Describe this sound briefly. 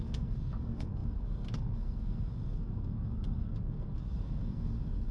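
Steady in-cabin drone of a 2009 Audi S5's V8 engine and its tyres on a wet road, cruising without revving.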